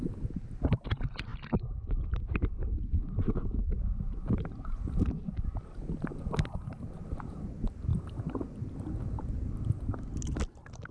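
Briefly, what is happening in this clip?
Underwater recording: muffled rumbling and gurgling of water around the microphone, with frequent sharp clicks and scrapes as a hand rubs growth off a sailboat's hull.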